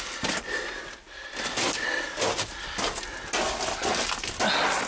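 Footsteps crunching and scuffing on loose rock rubble, an uneven series of short sharp knocks and crunches with a louder scuff near the end.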